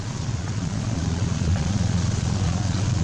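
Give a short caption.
Wind buffeting the microphone.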